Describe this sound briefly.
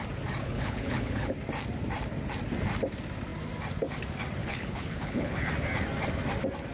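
Wooden nail-studded fish scaler scraping the scales off a red grouper on a wooden chopping block.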